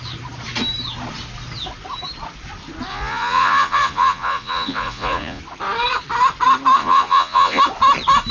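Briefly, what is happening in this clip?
Poultry calling, in runs of short repeated clucks.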